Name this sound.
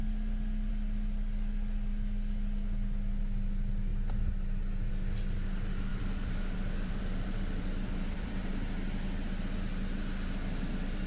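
car engine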